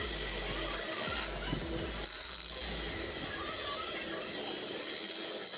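A small DC motor spinning a homemade PVC pulley while a blade is held against its rim, cutting plastic off it like a lathe. The steady high whine stops for a moment about one and a half seconds in and comes back loudest just after two seconds.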